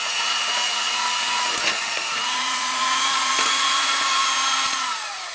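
Electric hand mixer running steadily, its beaters whipping a stick of butter in a bowl. About five seconds in it is switched off and its whine falls away as the motor spins down.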